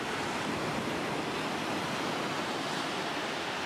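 Ocean surf: small waves breaking and washing up a sandy beach in a steady hiss.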